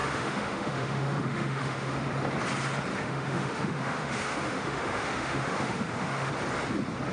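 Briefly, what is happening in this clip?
Wind buffeting the microphone over choppy water splashing and rushing past a boat's hull.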